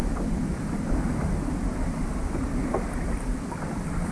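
Wind buffeting the microphone in a steady low rumble, with small waves lapping against a plastic kayak hull in scattered faint splashes and ticks.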